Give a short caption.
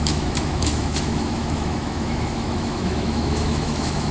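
A steady, low machine hum made of several low tones.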